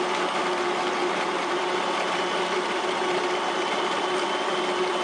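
Margaritaville frozen drink maker running its automatic cycle, its motor shaving the ice and blending the drink with a steady, constant hum.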